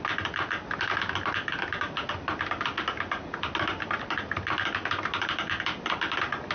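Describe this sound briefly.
Fast, continuous typing on a Keychron K6 mechanical keyboard with Everglide Dark Jade tactile switches lubed with Tribosys 3204, switch films, foam mod and PBT keycaps, giving a dense, muted clacking of keystrokes.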